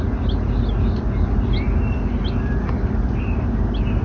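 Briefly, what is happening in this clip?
Baby chicks and ducklings peeping.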